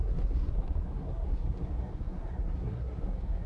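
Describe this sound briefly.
Land Rover Defender 90's 2.2-litre four-cylinder turbodiesel pulling the vehicle along at a steady speed, heard from inside the cabin as an even low drone mixed with road and wind noise.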